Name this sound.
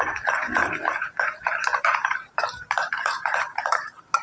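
spoon and bowl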